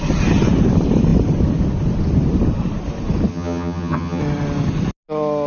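Wind buffeting the phone's microphone on a moving motorcycle, over a steady low rumble of engine and road. A brief voice comes in near the end, and the sound cuts off suddenly.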